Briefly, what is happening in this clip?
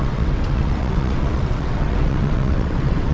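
Steady low rumble of distant city traffic rising from the streets far below.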